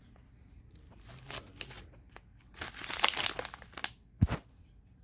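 Clear plastic packet of dried rose buds crinkling as it is handled, in uneven bursts that are loudest a little past the middle. A single thump about four and a half seconds in.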